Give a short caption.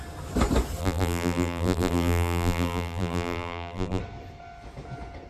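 Shizuoka Railway electric commuter train passing close by.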